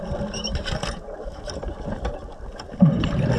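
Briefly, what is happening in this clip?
A diver breathing underwater.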